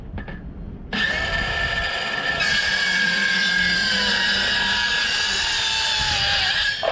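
Handheld circular saw starting about a second in and crosscutting a plywood board, running with a steady high whine that grows fuller as the blade bites into the wood and sags slightly in pitch under load. It cuts off suddenly near the end, followed by a short knock.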